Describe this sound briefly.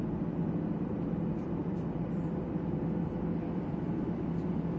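Steady cabin noise of a Boeing 737 airliner in cruise: a constant drone of engines and rushing air with a low hum running through it.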